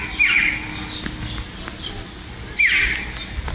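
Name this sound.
kitten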